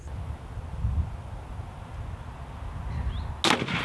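Crossbow shot near the end: a sharp, loud double crack as a wide, steel-tipped bolt is loosed and strikes a hanging balloon of thick non-Newtonian fluid in front of a wooden backplate. Before it there are a few seconds of faint low wind rumble.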